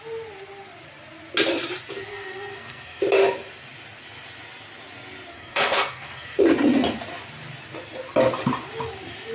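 A metal spoon clinking against kitchen containers and the pan while salt is spooned into the cooking vegetables, about five separate sharp clinks a second or two apart.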